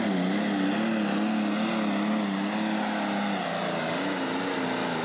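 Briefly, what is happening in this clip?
Light-limited super stock pulling tractor, an AGCO DT200, making a pull at full power: its turbocharged diesel engine runs loud and high with a turbo whistle above.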